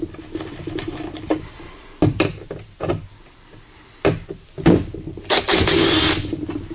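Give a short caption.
Cordless drill-driver backing out screws in two runs.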